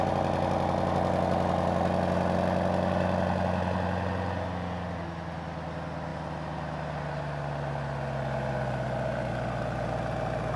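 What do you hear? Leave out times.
Mercedes-AMG S63's twin-turbo V8 running at a steady fast idle.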